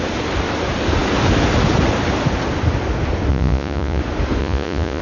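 Sea waves washing on the shore, with wind buffeting the microphone in a gusty low rumble; the wash swells about one and a half seconds in.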